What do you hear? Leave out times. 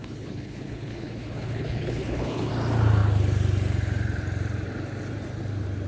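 A motor vehicle passing by.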